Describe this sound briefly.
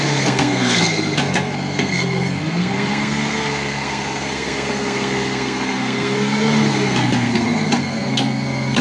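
Turbocharged, fuel-injected Toyota 20R four-cylinder engine in a rock crawler, revving up and down repeatedly under load as the truck climbs steep rock.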